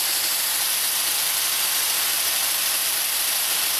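A steady, even hiss, strongest in the high treble, with no engine beat or pitch in it.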